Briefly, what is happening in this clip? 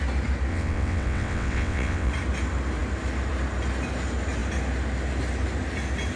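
Diesel-hauled freight train passing close by.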